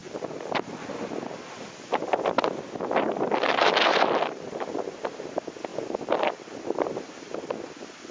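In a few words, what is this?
wind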